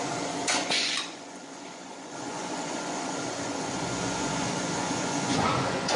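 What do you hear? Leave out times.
Viryl LiteTone automated vinyl record press running.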